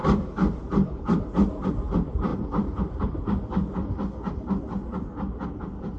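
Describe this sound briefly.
Steam tank locomotive pulling away.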